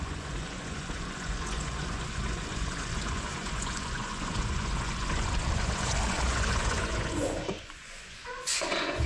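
Pot of meat stew simmering on a wood-burning stove, a steady bubbling hiss. It stops suddenly about seven and a half seconds in, followed by a few sharp knocks.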